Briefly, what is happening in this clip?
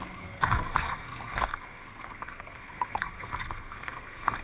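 River rapids rushing, with water slapping and splashing against the bow of a small paddle boat running through them.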